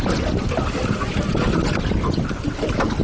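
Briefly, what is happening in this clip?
Wind buffeting the microphone on an open boat deck.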